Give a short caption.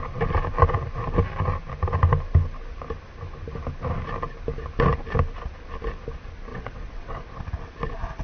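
Irregular knocks, taps and scraping of an underwater camera and its pole being handled and lowered in an ice hole.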